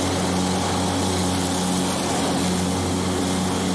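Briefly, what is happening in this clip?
John Deere X724 garden tractor's engine running steadily while mowing, the mower deck blades spinning and cutting grass.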